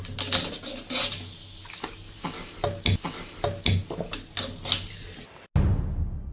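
Wooden chopsticks knocking and scraping inside a plastic Coca-Cola bottle: about a dozen irregular sharp clicks over a low hum. Just before the end the sound cuts off and a sudden deep boom comes in.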